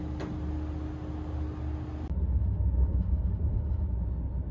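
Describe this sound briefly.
Moving SRT CNR sleeper carriage, heard from inside the cabin: a continuous low rumble of the running train.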